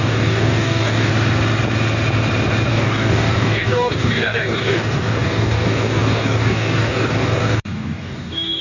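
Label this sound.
tractor engine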